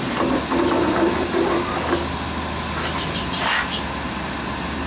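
A ladle scraping and clinking inside a melting pot as molten lead is scooped out, over the steady hum and hiss of a gas burner. A short hiss comes a little over three and a half seconds in.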